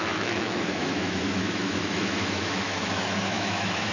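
A full gate of 250-class motocross bikes at full throttle, launching off the start line together: many engines blended into one dense, steady wall of sound.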